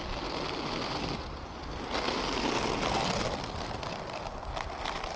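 Skateboard wheels rolling over rough tarmac: a steady rolling noise that grows louder about one and a half seconds in as the board passes close, then eases off toward the end.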